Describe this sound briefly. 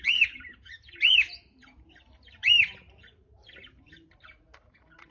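Budgerigars chattering and warbling while a pair mates.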